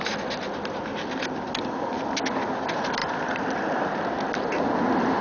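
Steady outdoor traffic noise with a handful of sharp clicks, growing a little louder near the end.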